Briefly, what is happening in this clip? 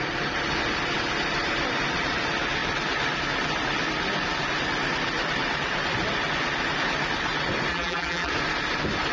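Band sawmill machinery running steadily between cuts, a constant hum with a faint high whine.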